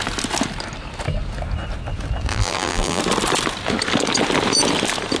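Steel chain clinking and scraping in loose dirt as it is fed under a tree stump's root, with scattered irregular knocks that come more often in the second half.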